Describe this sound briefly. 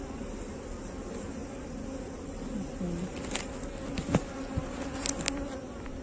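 Honeybees buzzing steadily over an open nucleus hive, with a few sharp knocks.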